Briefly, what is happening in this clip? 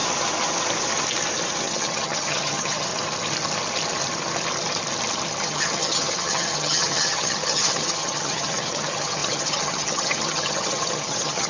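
Chicken pieces boiling in water in a frying pan, a steady bubbling hiss. Several short clinks and scrapes of a metal spoon on the pan come through it.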